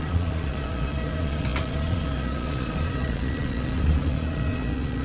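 Steady low engine and road rumble heard from inside a moving vehicle, with a faint steady whine and one sharp click about two seconds in.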